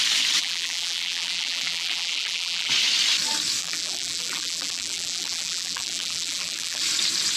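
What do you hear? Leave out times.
Amberjack frying in butter in a pan: a steady sizzle.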